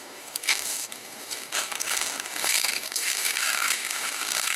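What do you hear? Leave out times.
Dry tinder (birch bark and dry grass) being crumpled, torn and packed by hand in a string of irregular crinkling, crackling bursts, with an occasional sharp snap of a twig, while a campfire is being laid.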